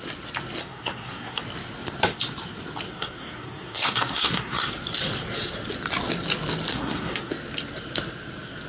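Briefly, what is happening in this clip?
Close-up mouth sounds of eating pani puri: crisp fried puri shells cracking and crunching, with wet chewing clicks and a few short hissy slurps.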